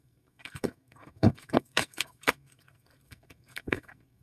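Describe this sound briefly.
Small metal jewellery parts clinking: pliers, charms, chains and jump rings knocking together as charms are hooked one by one onto a tassel's wire. Light, irregular clicks and jingles in short clusters with pauses between them.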